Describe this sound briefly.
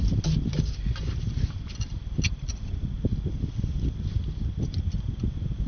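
Metal hand tools, a wrench and an Allen key, clinking in scattered sharp clicks against the rocker arms and lock nuts while a valve-lash adjusting screw is backed off. Under it runs a steady low rumble.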